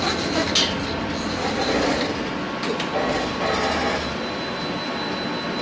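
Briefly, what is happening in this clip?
Sunnen SV-30 CNC vertical hone running its honing cycle in a worn, out-of-round VW cylinder: a steady rasping scrape of the honing stones on the bore, with a faint high whine.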